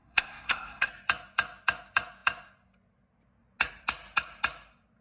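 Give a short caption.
Sharp metallic clicks from a nut driver working a nut on the floor of a small flour mill's aluminium grinding chamber, the bowl ringing with each click. A few separate clicks come first.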